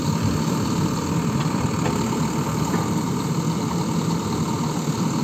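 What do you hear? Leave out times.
Mahindra VX backhoe loader's diesel engine running steadily at low revs while the backhoe digs, with a few short knocks.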